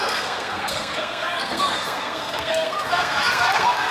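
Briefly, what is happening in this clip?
Basketball game sound in an arena: many crowd voices and shouts, with a basketball dribbling on the court.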